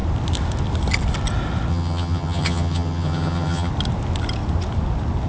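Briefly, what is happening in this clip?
Dry split kindling sticks clicking and tapping against each other as they are stacked by hand over a small fire, with scattered light crackles.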